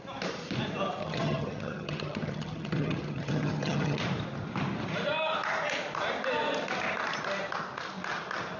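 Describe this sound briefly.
Basketball game on a wooden gym floor: the ball bouncing and dribbling in frequent short thuds, with players' footsteps and voices calling out.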